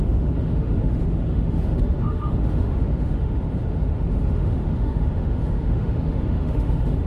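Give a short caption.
Steady low road and engine rumble inside the cab of a 1-ton refrigerated box truck driving at highway speed.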